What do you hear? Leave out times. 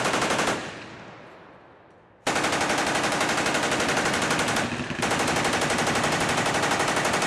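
Several machine guns firing full-auto bursts at once, loud overlapping gunfire with hardly a pause.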